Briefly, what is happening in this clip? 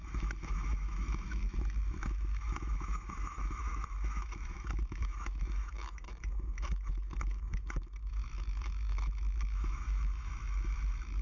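Mountain bike riding down a dirt singletrack, heard through a bike- or helmet-mounted action camera: wind rumbling over the microphone, with constant rattling and knocking as the bike rolls over the rough trail.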